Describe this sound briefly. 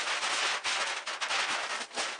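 Fiberglass ceiling insulation and its white sheeting being ripped down from the rafters, giving a dense, continuous crackling and tearing.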